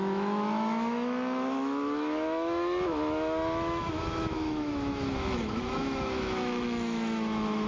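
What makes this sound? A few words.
motorcycle engine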